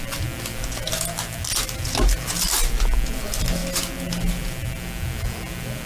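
A foil 2023 Topps Series 1 baseball card pack being torn open, its wrapper crinkling in a cluster of short crackling bursts about two seconds in, followed by quieter handling of the cards.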